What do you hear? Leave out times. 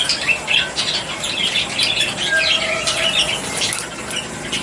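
Budgerigars chattering.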